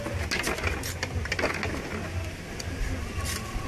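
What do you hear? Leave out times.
Machete blade clicking and scraping on thin green bamboo strips as they are split into ties, in scattered sharp clicks.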